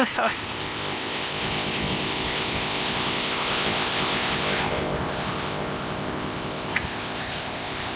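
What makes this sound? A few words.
ocean surf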